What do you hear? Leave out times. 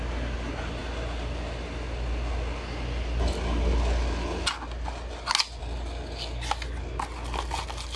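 A steady low hum in the background.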